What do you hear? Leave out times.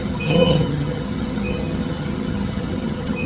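Stepper motors of a Thunder Nova CO2 laser cutter whining as the laser head and gantry are jogged with the arrow buttons to check the axes: three short higher-pitched moves early on.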